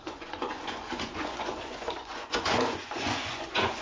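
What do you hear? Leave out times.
Cardboard packaging being handled: rustling, scraping and knocks as a spray gun and pot in a cardboard insert are lifted out of a cardboard box.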